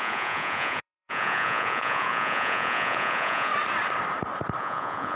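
Shallow water rushing and rippling over flat rock rapids, a steady rush that cuts out completely for a moment about half a second in. A few short knocks sound about three quarters of the way through.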